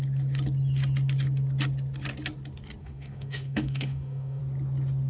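Small metallic clicks and scrapes of the heating element's wire loop and terminal nuts being worked off the metal posts of an old Weller soldering gun by hand, scattered irregularly over a steady low hum.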